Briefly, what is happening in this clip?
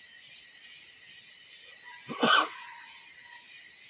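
Steady high-pitched chorus of insects from the riverside forest.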